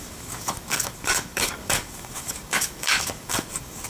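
A deck of oracle cards being handled and shuffled by hand: a run of short, irregular card snaps and rustles.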